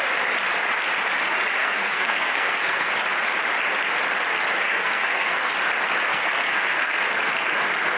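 Audience applauding steadily in a sustained round of clapping.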